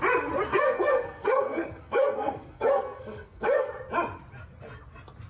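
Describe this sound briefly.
An animal giving short, barking calls, about ten in a quick irregular series.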